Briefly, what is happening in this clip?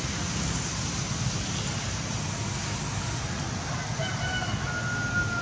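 Steady low rumble of outdoor background noise.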